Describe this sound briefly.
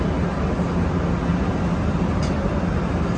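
Steady in-flight cabin noise of an Airbus A380: a constant low rush of engines and airflow.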